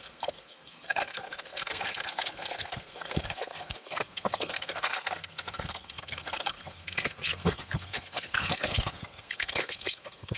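Plastic ignition cover being fitted onto a small two-stroke motorcycle engine's crankcase and its bolts turned in with a hand driver: irregular clicks, taps and rattles of plastic and metal, busiest near the end.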